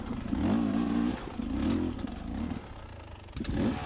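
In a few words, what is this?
dirt bike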